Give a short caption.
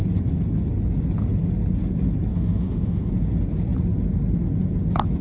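Airbus A320neo cabin noise heard from a window seat during the takeoff run: a loud, steady low rumble of the engines and runway.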